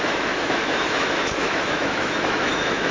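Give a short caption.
Steady rolling rumble and clatter of a San Francisco cable car riding along its street rails.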